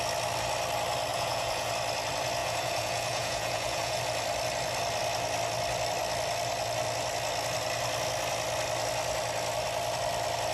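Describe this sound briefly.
Smoke machine running steadily, its pump pushing smoke into the engine's intake to reveal a vacuum leak.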